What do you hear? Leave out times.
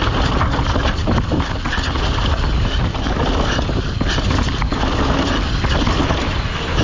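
Mountain bike being ridden: a steady rush of wind on the microphone with rolling noise from the bike.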